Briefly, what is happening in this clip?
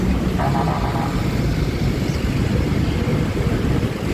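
Honda Click 125i scooter under way in city traffic.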